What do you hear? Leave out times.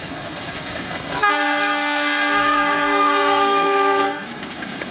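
Chord horn of a passing diesel locomotive hauling a freight train.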